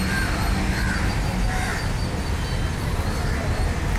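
Crows cawing a few times in the first couple of seconds, over a steady low rumble of city traffic.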